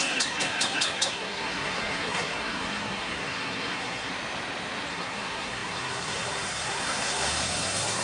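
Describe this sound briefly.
Freight train wagons rolling through a grade crossing, wheels clattering on the rails, with the crossing bell ringing rapidly.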